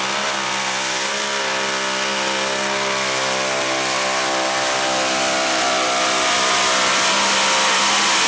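Mini modified pulling tractor's engine at full throttle on a pull, dragging the weight-transfer sled. It holds high revs steadily, with the pitch edging slightly upward.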